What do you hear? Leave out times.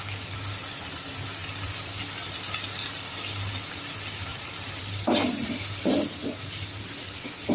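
Chopped onions and tomatoes sizzling in oil in a non-stick kadai, a steady hiss.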